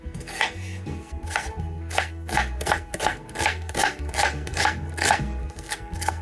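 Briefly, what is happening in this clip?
Chef's knife chopping an onion on a bamboo cutting board, each stroke ending in a crisp knock of the blade on the wood.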